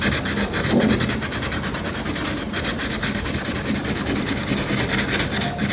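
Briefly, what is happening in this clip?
A colourless blender pencil is rubbed in quick, repeated strokes over coloured-pencil pigment on drawing paper, a faint scratchy rubbing that works the pigment into the paper.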